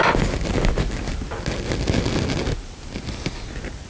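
Light handling noises on a workbench: a soft rustle and scattered small clicks and taps as a steel ruler is picked up and laid against the guitar rim's wooden end block, settling quieter about three seconds in.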